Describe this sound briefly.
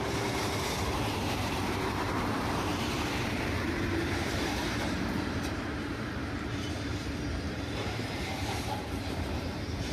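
Freight wagons rolling past: steel wheels rumbling and clattering over the rails.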